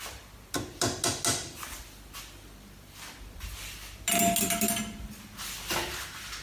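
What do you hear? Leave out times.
Kitchen handling noises: a quick run of sharp clicks.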